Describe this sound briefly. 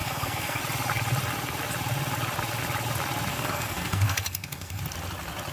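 Engine of the vehicle being ridden, running steadily on the move, with road and wind noise.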